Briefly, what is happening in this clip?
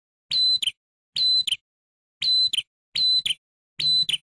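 Male ashy tailorbird (red-headed tailorbird) calling: loud, sharp, piercing notes, first in runs of two or three with short pauses.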